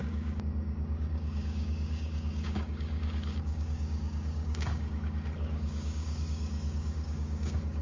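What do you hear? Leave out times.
A motor running with a steady low hum and a fast, even pulse.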